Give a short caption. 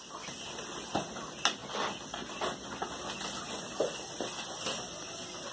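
Handling noise.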